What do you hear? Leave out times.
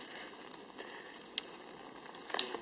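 Dry grass and forest litter crackling and sizzling as a drip torch sets it alight for a backburn, with many sharp snaps scattered throughout.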